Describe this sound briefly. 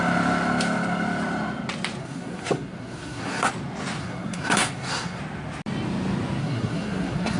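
Several sharp clicks and knocks of metal hand tools and parts handled on a hard worktable.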